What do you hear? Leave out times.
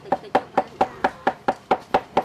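Cleaver chopping on a round wooden chopping board.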